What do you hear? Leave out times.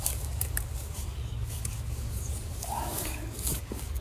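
A wooden digging stick scraping and prying in forest soil and ramp leaves rustling as ramps are dug and pulled up, with scattered sharp clicks and snaps over a steady low rumble.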